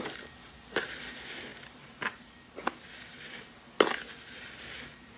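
Loose, fibrous potting soil rustling and pattering as it slides off a plastic tray into a ceramic pot, pushed along with a plastic knife. Four sharp knocks break in, the loudest about three and a half seconds in.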